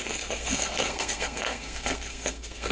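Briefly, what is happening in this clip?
A small brown paper pouch of dried herbs being opened and handled.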